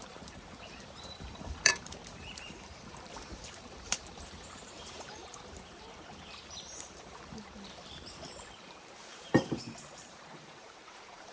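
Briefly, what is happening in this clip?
Steady rushing of a stream running, with a few sharp knocks or clicks.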